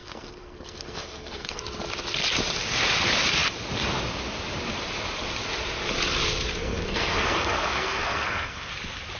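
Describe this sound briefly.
Tyres of a Ford F-150 Lightning electric pickup churning through mud and puddles on a dirt trail, squelching and splashing.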